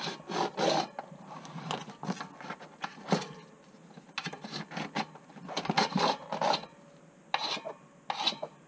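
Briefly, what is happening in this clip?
Schwalbe Magic Mary 29 x 2.6 tubeless mountain-bike tyre being worked off its rim with a plastic Tyre Glider lever: irregular rubbing and scraping of the rubber bead against the rim and tool, with some short, sharp scrapes.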